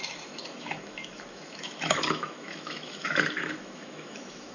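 Necto red soda poured from a plastic bottle into a tall glass, the liquid splashing into the glass in a few short spells, near the start, about two seconds in and again about a second later.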